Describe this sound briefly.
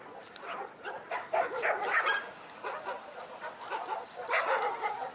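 Laika dogs barking and yelping over and over, several calls overlapping.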